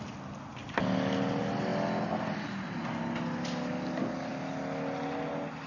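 An engine running steadily for about five seconds. It starts suddenly about a second in, shifts slightly in pitch and fades near the end.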